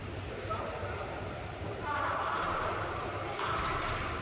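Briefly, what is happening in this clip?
Squash rally.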